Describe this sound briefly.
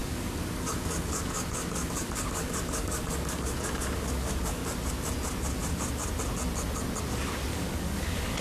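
2H graphite pencil hatching on drawing paper.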